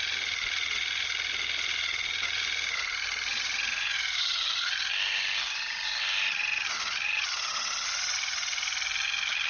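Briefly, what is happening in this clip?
Electric toothbrush running, a continuous high-pitched buzz whose pitch wavers and dips now and then.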